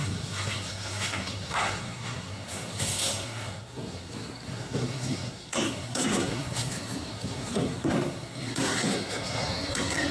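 Metal ladle clinking and scraping against a stainless-steel saucepan while stirring a block of palm sugar with ginger in water, with several sharper knocks in the second half. A low steady hum runs underneath.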